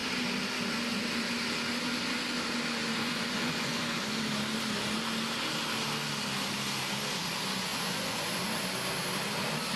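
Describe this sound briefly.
International Harvester Super Stock pulling tractor's turbocharged engine at full throttle, dragging the weight sled down the track.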